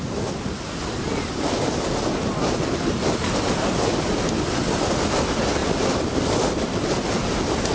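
Wind buffeting the microphone in a steady low rumble.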